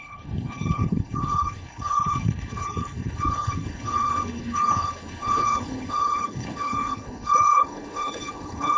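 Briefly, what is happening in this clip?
Vehicle reversing alarm beeping at an even pace as a large vehicle backs up, with its engine running underneath.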